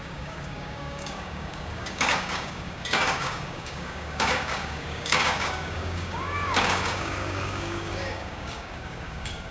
Cianjhen, Kaohsiung - Afternoon Park Corner
高雄市 (Kaohsiung City), 中華民國